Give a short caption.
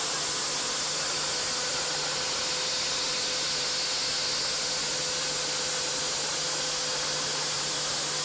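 Iscar EFSI solid-carbide endmill slot milling metal on a machining centre: a loud, steady cutting hiss over a constant spindle hum.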